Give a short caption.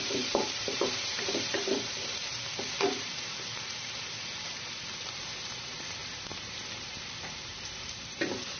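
Minced garlic sizzling in hot oil in a stone-coated wok, with a steady frying hiss, while a wooden spatula stirs it, knocking and scraping against the pan now and then.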